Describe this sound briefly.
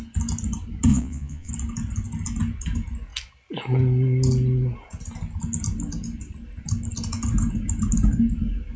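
Rapid, irregular typing on a computer keyboard, with the keystrokes coming through as dense clicks and low thuds.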